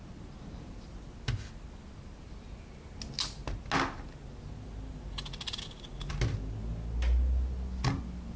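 Peaches being cut and pitted by hand with a kitchen knife over a plastic tray: a few scattered clicks and taps, the loudest about four seconds in, and a short rattle of quick ticks a little before six seconds.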